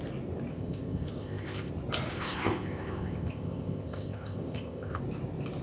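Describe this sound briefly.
A person chewing pizza close to the microphone, with small wet mouth clicks and smacks.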